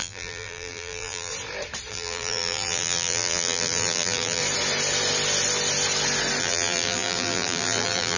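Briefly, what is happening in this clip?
Pressure washer running and spraying water onto an aluminium engine cylinder head: a steady hiss of the jet over the whine of the pump motor.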